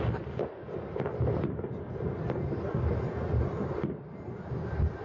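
Distant fireworks: a continuous run of dull low booms, with a few sharp cracks scattered through it.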